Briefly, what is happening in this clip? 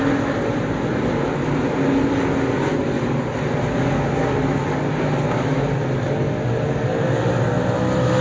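Street stock race car engines running hard on a dirt oval.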